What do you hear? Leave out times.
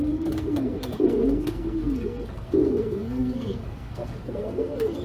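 Pouter pigeons cooing.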